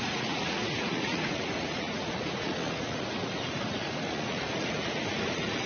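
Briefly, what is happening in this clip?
Fast-flowing floodwater rushing past, a steady loud rush of water.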